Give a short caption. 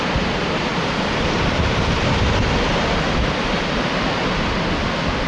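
Lake Michigan waves washing onto the beach, a steady hiss of surf.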